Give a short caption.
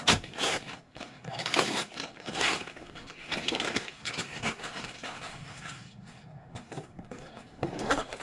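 Gift-wrapping paper crinkling and tearing as a small wrapped box is unwrapped by hand, in irregular rustles and snaps.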